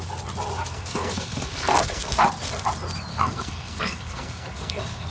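Great Danes running and playing on grass: scattered short rustles and scuffs, with no barking.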